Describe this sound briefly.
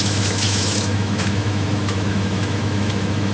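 Plastic packaging crinkling and rustling in irregular bursts as a packet is handled and opened.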